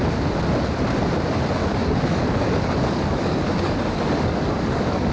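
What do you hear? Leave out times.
Steady, loud wind rush on the microphone mixed with engine and road noise from a motorcycle cruising at highway speed.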